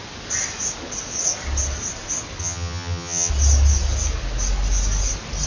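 Dry-erase marker squeaking on a whiteboard while a word is written: many short, high-pitched squeaks, irregularly spaced, with a low rumble under them around the middle.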